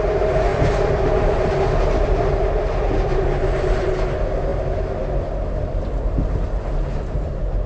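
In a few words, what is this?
subway train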